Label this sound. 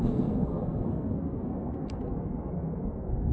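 wind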